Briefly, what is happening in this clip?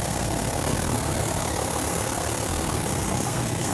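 Pickup truck engine idling through its exhaust.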